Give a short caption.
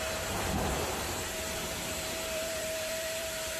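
Vacuum cleaner running steadily with a constant whine over a rushing hiss.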